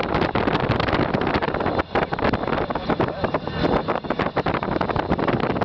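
Wind buffeting the microphone over the road and tyre noise of a moving car, a loud rush full of short crackles.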